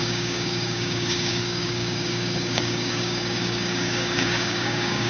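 Room tone: a steady low hum with a hiss over it, such as a fan or an appliance gives, with a few faint ticks.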